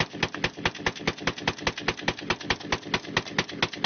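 A rifle firing a fast, even string of shots, about eight a second, starting a moment in and keeping on without a break.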